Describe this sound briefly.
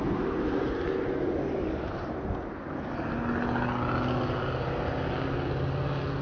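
A steady engine drone with a low hum.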